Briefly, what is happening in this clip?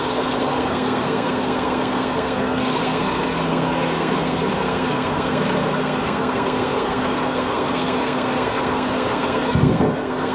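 Wood lathe running steadily while the spinning wooden workpiece is hand-sanded: a continuous rasping rub of sandpaper on wood over the steady hum of the lathe motor.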